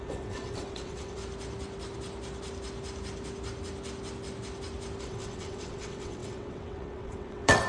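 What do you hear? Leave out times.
Frozen fresh ginger root being grated into a glass mason jar with a hand tool.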